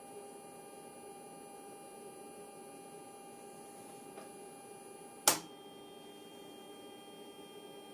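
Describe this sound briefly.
Steady electrical hum of running bench test equipment, made of several steady tones. Three sharp clicks cut through it.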